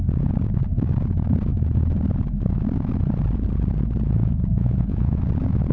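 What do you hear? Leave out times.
Jeep Wrangler's engine running steadily as it drives over a rough dirt track, heard from inside the open-top cab, with crackling wind noise on the microphone.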